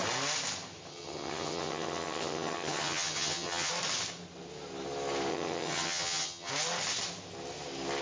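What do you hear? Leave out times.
BMW M3 DTM race car's V8 engine running stationary and being revved over and over.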